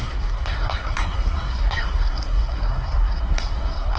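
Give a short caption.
Wind buffeting the microphone with a low, steady rumble, over a faint, even pulsing chirp of crickets.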